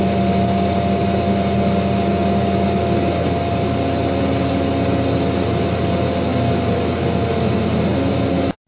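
Wainlux K8 laser cutter and its MD22 air purifier running while the laser cuts card: a steady fan whir with a thin, steady whine over a low hum. It cuts off abruptly near the end.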